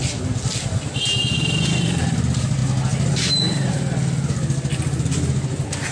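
A motorcycle engine running nearby with a low, steady, rapidly pulsing note. It swells about a second in and fades away near the end.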